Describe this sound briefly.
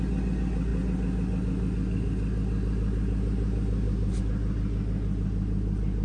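GMC Sierra crew cab's engine idling steadily through a newly fitted FlowMaster 40 series two-chamber muffler and dual tips, a deep, even exhaust rumble now muffled rather than straight-piped.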